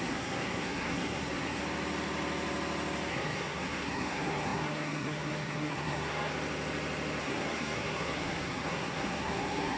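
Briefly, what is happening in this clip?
Steady drone of running ship's engine-room machinery: an even hum with several held tones that does not change in level.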